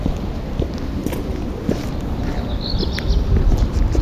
Soundscapes > Nature
20250513 0938 walk and birds phone microphone
walk and birds